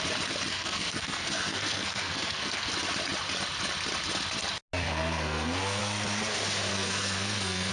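ATV engine revving hard as the quad churns through deep muddy water, with rough splashing noise. The sound cuts out for an instant a little over halfway. Then an ATV engine is heard running at steady high revs, a level droning tone, as a second quad pushes through the mud.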